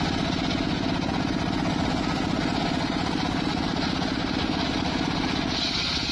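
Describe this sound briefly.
Homemade engine-driven circular saw bench running steadily while its blade rips an acacia log lengthwise.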